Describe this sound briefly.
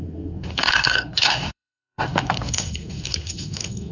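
Small plastic toy pieces being handled, with scattered clicks, taps and short rustles.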